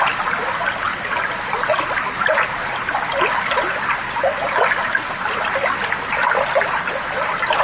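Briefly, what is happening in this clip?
Shallow forest creek full of spring snowmelt, burbling over stones and pebbles, heard close up at water level. It is a faint, steady rush of running water, dotted all through with small quick bubbling plinks and splashes.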